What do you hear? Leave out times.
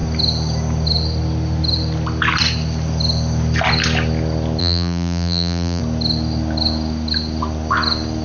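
Crickets and other insects calling steadily.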